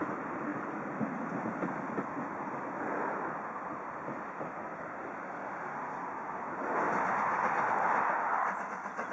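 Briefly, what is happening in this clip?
A passing train rumbling along the line.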